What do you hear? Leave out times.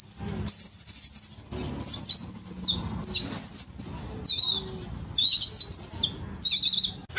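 Baby macaque screaming over and over.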